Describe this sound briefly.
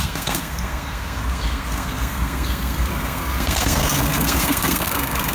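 Mountain bike coming down a drop off concrete steps.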